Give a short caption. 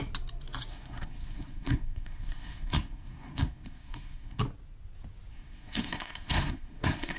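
Hands squishing and kneading slime.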